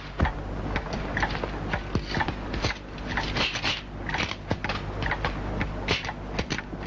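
Irregular knocks and clicks, several each second, over the steady hiss and low hum of an old film soundtrack.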